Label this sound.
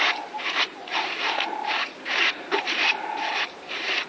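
rubbing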